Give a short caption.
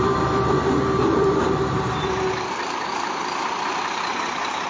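UD Quester heavy trucks with GH8E and GH11 diesel engines, heard one after another as each drives past.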